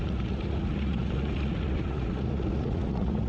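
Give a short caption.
Steady wind rush on the microphone over the low rumble of a bicycle rolling over gravel.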